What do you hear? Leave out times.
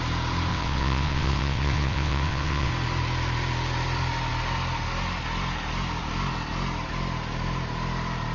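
2013 MV Agusta Brutale 675's three-cylinder engine idling steadily after start-up.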